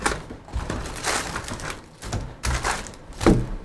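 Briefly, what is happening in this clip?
Foil trading-card packs crinkling and rustling as they are handled and lifted out of a box, with cards and packs set down on the table in a few soft thuds.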